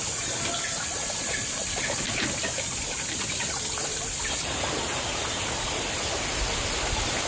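A few light knocks and rustles of bamboo poles being handled and tied on a cucumber trellis, over a steady, high-pitched hiss of background ambience.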